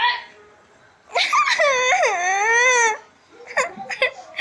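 A girl crying: a short whimper, then one long wavering wail of about two seconds, breaking into shorter sobs near the end.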